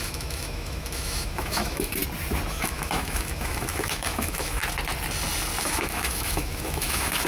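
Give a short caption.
Cardboard boxes being unpacked by hand: irregular taps, knocks, scrapes and rustles as the outer box's flaps are opened and flat inner cardboard boxes are lifted out and set down.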